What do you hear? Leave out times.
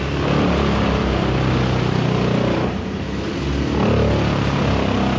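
Engine idling steadily.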